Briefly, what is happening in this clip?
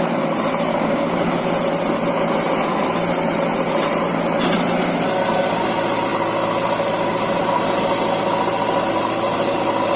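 Diesel engines running steadily: a Sonalika DI60 tractor's four-cylinder engine idling and a JCB backhoe loader's engine working as it loads mud.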